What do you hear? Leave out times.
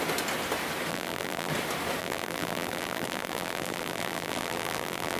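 Steady faint hiss, like light rain, with scattered faint ticks.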